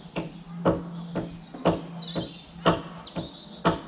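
Steady hammering on timber, about two blows a second, with birds chirping briefly near the middle.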